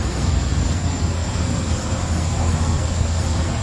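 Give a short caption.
Steady outdoor background: a continuous high-pitched drone of insects over a low rumble, with no distinct events.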